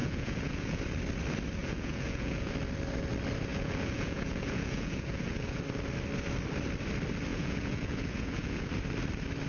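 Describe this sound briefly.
Yamaha MT-09 Tracer's 847 cc three-cylinder engine running at steady revs while cruising at about 130 km/h, mixed with heavy wind rush on the microphone.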